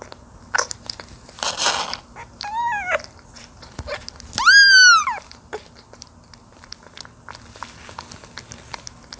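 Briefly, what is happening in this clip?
Newborn kitten suckling at a bottle nipple, with a steady run of small wet clicks, and mewing.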